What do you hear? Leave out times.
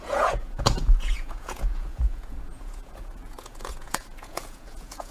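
Hands tearing and crinkling the wrapping on a Topps Rip baseball card box, scattered crackles and clicks of plastic and cardboard.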